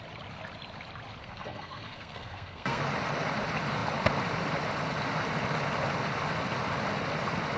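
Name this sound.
stream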